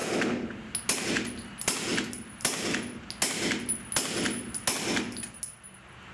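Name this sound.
suppressed pistol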